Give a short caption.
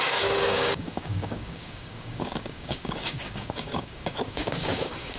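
Sandpaper rubbed by hand along a wooden edge in quick strokes.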